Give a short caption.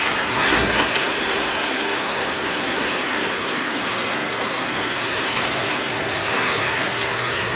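Hino FB truck's diesel engine running steadily with road noise while driving, heard from inside the cab.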